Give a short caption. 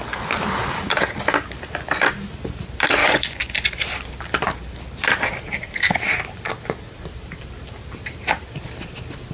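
Scattered clicks and knocks of the plastic pegs and drawers of a Nina Ottosson Dog Casino wooden puzzle board as a small dog works it.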